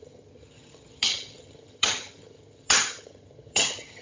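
Four sharp percussive hits, a little under a second apart, each dying away quickly, over a faint steady hum.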